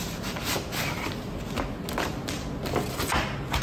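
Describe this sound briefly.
A kraft-paper envelope being handled and opened: paper rustling and crinkling with short sharp crackles.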